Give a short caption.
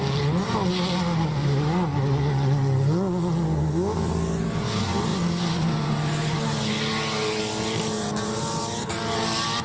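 Racing car engines running hard, the pitch rising and falling over and over as the drivers accelerate, lift and shift through the corners of a dirt track.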